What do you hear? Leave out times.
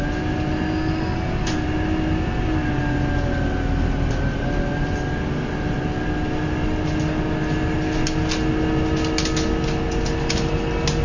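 Scania Citywide LFA articulated city bus with a compressed-natural-gas engine, heard from inside the passenger cabin while driving. A steady low rumble runs under whining drivetrain tones that shift pitch a few times, with light clicks and rattles scattered throughout.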